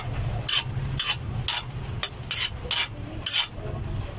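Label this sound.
spatula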